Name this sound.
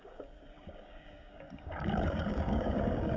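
scuba regulator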